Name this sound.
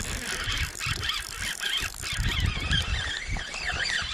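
fishing reel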